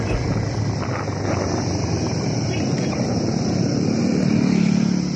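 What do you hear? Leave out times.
Motorcycle running along a road with wind rushing over the microphone.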